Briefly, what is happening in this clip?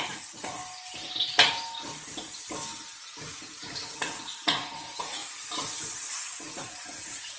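Garlic and julienned ginger sizzling in hot oil in a wok, with a steady hiss, while a spatula scrapes and taps against the wok as they are stirred.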